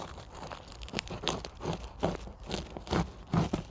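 Cardboard box being opened: packing tape cut and ripped and the cardboard flaps pulled back, a string of short sharp tearing and crackling noises that grow louder in the second half.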